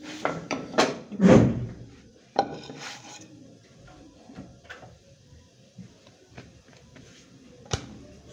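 Metal cookware clattering and knocking as a pan is lifted off the gas stove and set aside: several sharp knocks in the first few seconds, the loudest about one and a half seconds in. Then quieter, with one sharp click near the end.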